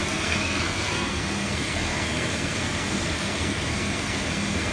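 Steady machine noise: an even rushing hiss with a faint low hum, unchanging throughout.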